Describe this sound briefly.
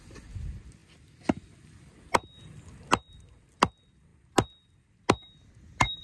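Hatchet chopping into a wooden stake.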